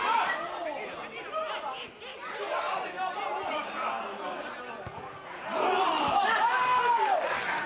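Several people shouting and calling over one another on the pitch. The voices are louder from about two-thirds of the way in, with one long drawn-out shout.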